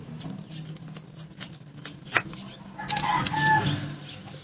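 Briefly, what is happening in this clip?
Scattered light clicks and taps of wooden craft sticks being handled on a wooden board, over a steady low hum.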